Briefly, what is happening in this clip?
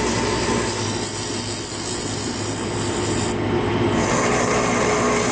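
Scattered clicks and rustles of hands handling a tape- and foam-wrapped piece on a workbench.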